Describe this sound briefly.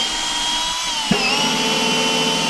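Cordless drill with a countersink bit boring a countersunk screw hole through a cabinet's top panel, running steadily as a continuous motor whine.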